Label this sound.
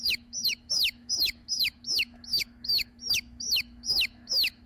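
bird chick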